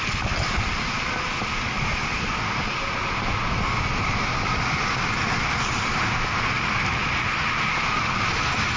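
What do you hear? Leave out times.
Steady city traffic noise heard from a moving bicycle, with passing cars and buses.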